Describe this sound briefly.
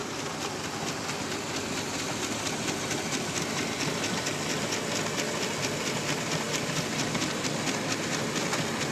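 Automatic 12 mm jumbo paper straw packing machine running.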